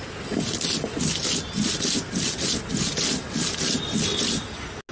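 Stone roller grinding garlic, cumin and green chillies on a grooved stone grinding slab (sil-nora), rasping in quick back-and-forth strokes, about three a second, that stop just before the end.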